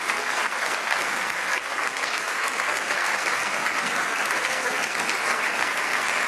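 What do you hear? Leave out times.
A large audience applauding steadily with many hands clapping.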